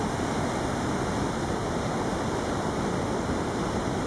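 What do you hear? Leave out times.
Muddy brown river water in flood pouring over wide falls of rock ledges: a loud, steady, unbroken rush of falling water.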